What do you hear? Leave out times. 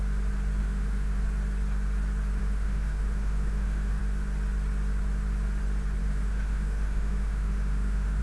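Steady low hum with a constant hiss over it, unchanging throughout, with no distinct knocks or events.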